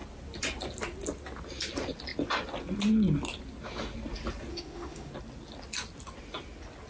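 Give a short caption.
Metal spoons clinking and scraping on ceramic plates, with chewing, in quiet, irregular scattered clicks.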